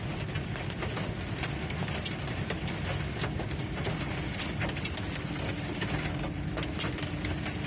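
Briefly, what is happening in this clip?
Heavy rain mixed with small hail pelting the truck's roof and windshield, a dense rattle of many quick hits over the steady noise of the truck driving on a wet road.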